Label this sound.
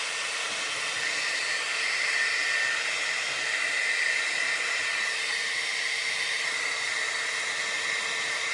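hair dryer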